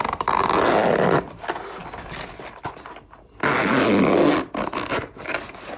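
Zipper of a moulded first aid kit case being pulled open in two long runs. The first run is near the start and the second is about three and a half seconds in, each lasting about a second, with fainter scratching of the zip and case between them.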